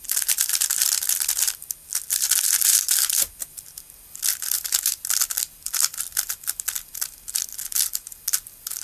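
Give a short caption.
A 3x3 speedcube being turned fast by hand during a timed solve: bursts of rapid clicking and rustling as the layers snap round, with short pauses between bursts.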